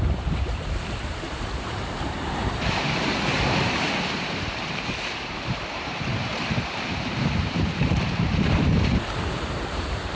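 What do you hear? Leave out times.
Ocean surf washing and churning around sea rocks.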